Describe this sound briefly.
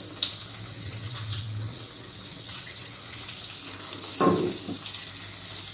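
Cheese-dough sticks shallow-frying in hot oil in a non-stick pan: a faint, steady sizzle with fine crackles. A few light taps come from a fork moving the sticks in the pan.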